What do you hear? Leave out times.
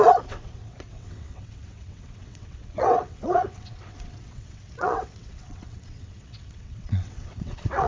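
Plott hound barking to call dairy cows in.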